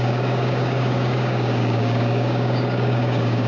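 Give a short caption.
Crawler bulldozer's engine running steadily at working speed while the blade pushes a load of clay, heard from the operator's seat.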